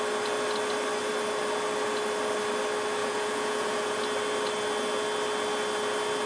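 Steady electrical hum with background hiss, with a few faint, irregularly spaced ticks.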